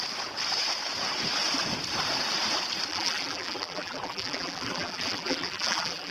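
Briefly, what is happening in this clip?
Wind buffeting the microphone over the rush and slap of choppy water around a small sailing boat under way, with a steady high hiss.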